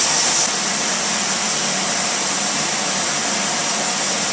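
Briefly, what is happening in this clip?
Steady loud hissing background noise.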